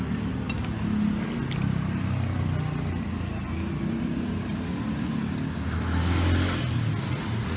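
Street traffic: engines running on the road, with one vehicle passing louder about five and a half to six and a half seconds in. A few light clinks of metal utensils on a plate.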